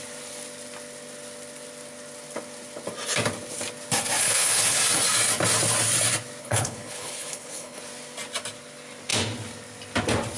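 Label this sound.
oven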